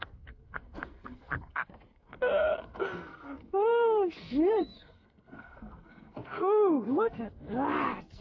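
A man's wordless vocal exclamations: drawn-out, high-pitched 'oh'-like calls that rise and fall in pitch, twice around the middle and again near the end.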